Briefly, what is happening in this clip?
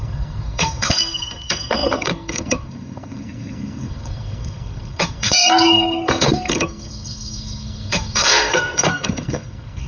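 A Kalibrgun Cricket 2 Tactical .22 PCP air rifle firing at steel silhouette targets. Pellet hits clang and ring the metal plates as they are knocked down.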